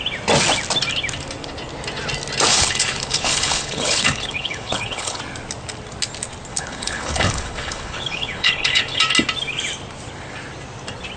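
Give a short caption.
Scattered clicks, knocks and clinks of metal guard parts and hardware being handled as a side wing is fitted onto a steel grille guard's tube.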